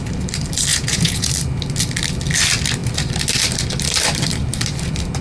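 A trading card pack's foil wrapper being torn open and crinkled: a string of short, irregular rips and rustles, the loudest about two and a half and four seconds in.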